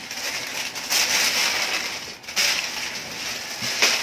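Thin Japanese tissue paper of a handmade kite rustling and crinkling irregularly as the kite is handled and lifted.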